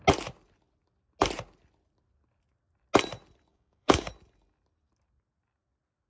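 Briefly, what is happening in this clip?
Five shots from a Springfield XDM Elite Compact 9mm pistol firing Underwood 124-grain +P+ loads.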